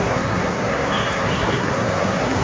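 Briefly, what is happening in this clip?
Steady rush of river water pouring over a weir, with wind on the microphone.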